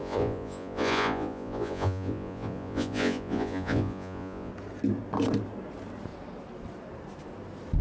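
Plastic lidded tubs knocking and scraping as they are set down and pushed into place inside a chest freezer: a string of separate clatters. Near the end the freezer lid shuts with a low thud.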